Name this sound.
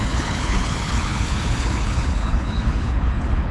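road traffic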